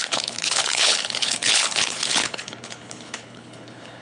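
Foil wrapper of a football trading-card pack crinkling and tearing as the pack is opened, a dense crackle of sharp clicks that stops about two and a half seconds in.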